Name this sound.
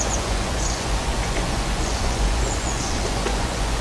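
birds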